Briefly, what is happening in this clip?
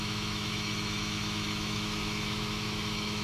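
Searey LSX amphibian's engine and pusher propeller droning steadily in cruise flight, heard from inside the cockpit along with the rush of wind. The pitch and level hold even throughout.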